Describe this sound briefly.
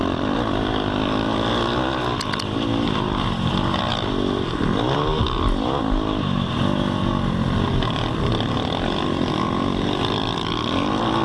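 Single-cylinder four-stroke pit bike engine under the camera at race pace, its pitch rising and falling again and again as the rider works the throttle and gears.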